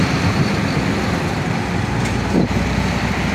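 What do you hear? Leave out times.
Steady road traffic noise on a busy highway, heard from a moving vehicle: a continuous rush of engines and tyres, with trucks passing close by.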